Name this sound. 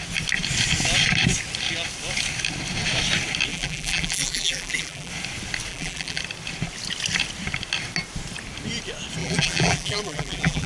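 rustling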